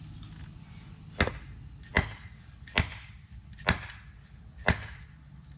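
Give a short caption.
Small hatchet chopping into firewood.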